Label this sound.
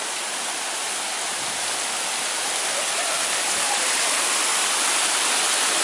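stream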